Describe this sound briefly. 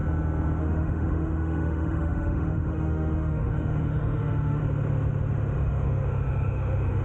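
Honda CB125F's single-cylinder 125 cc engine running on the move, its pitch rising and falling with the throttle.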